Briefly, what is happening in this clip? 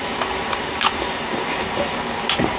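Close-miked eating: irregular sharp mouth clicks and smacks from chewing, with a metal spoon scooping rice from a ceramic bowl, over a faint steady hum.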